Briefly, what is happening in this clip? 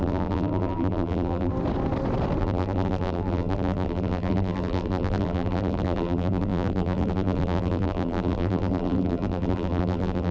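Porsche 718 Boxster GTS at speed on track, heard onboard: steady wind and road noise buffet the microphone.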